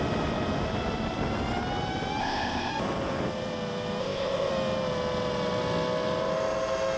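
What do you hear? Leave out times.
Spedix Black Knight 210 racing quadcopter's brushless motors whining, heard from the quad's onboard camera, the pitch rising and falling with the throttle.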